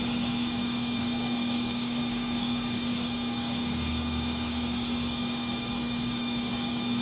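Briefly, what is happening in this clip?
A steady hum: one strong low tone with several fainter high-pitched whining tones above it, unchanging throughout.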